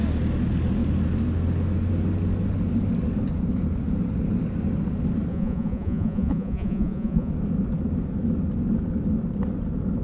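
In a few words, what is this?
wind noise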